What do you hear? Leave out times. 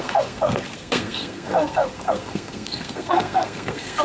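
Domestic hens clucking in quick clusters of short calls, with a couple of sharp knocks.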